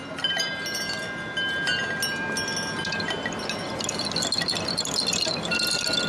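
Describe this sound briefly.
Wind chimes ringing.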